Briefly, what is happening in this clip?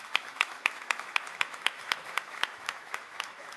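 Audience applauding.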